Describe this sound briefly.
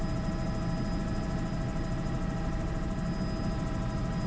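Helicopter in flight, running steadily: a loud, fluttering low drone from the rotors with several steady high tones over it.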